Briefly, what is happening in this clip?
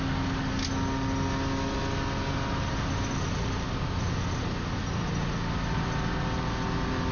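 BMW E36 325i's M50B25 straight-six, fitted with Schmiedmann headers and a TA Technix exhaust, droning at nearly steady revs while cruising at speed, heard from inside the cabin.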